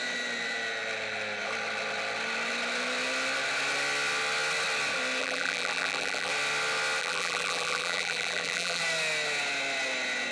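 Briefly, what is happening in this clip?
Mini racing motorcycle's engine heard on board, revving hard and climbing in pitch through the gears with sharp drops at each upshift.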